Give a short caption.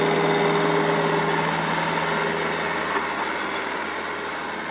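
Hydraulic excavator's diesel engine running steadily with a constant hum.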